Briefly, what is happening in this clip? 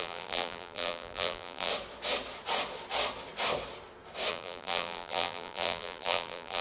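Peeled boiled potato grated on a metal hand grater over a stainless steel bowl.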